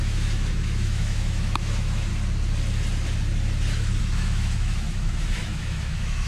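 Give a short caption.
Steady low engine rumble heard from inside a vehicle cab, mixed with the hiss of heavy rain and wind against the windows, with a few faint ticks.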